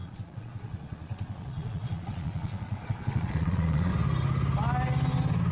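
Motorcycle engine running at low speed, a steady low putter that grows louder about halfway through.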